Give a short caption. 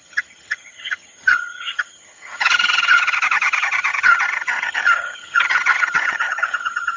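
Tikusan mata merah crakes, male and female, calling. Sharp single notes alternate with several bouts of fast, falling calls that run into a rapid trill on one pitch.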